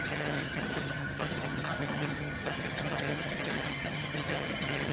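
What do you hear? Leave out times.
CFR passenger coaches rolling past close by, wheels rumbling and clacking over rail joints.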